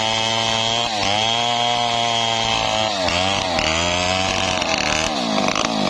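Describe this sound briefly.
Stihl two-stroke chainsaw cutting through a log under load.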